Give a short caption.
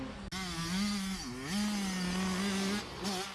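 Motocross dirt bike engines revving hard and easing off as they ride the track, the pitch climbing and falling again and again with throttle and gear changes.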